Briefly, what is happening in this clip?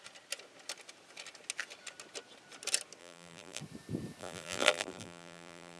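Hard plastic air filter housing being handled and fitted under the hood, with scattered clicks and knocks of plastic parts and a screwdriver.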